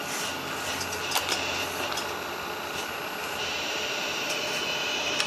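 Electric hydraulic pump of a 1:12 scale RC hydraulic excavator running with a steady high whine as the boom, arm and bucket move, with scattered sharp clicks as it works.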